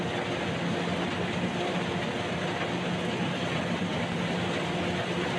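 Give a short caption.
Small corn combine harvester running steadily while harvesting dry corn: a constant engine hum under a dense, even mechanical noise from the cutting and threshing gear.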